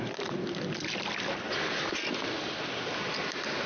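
Water sloshing with a few small splashes at a rocky lake shore as a just-caught crappie is let back into the water, with handling noise in between.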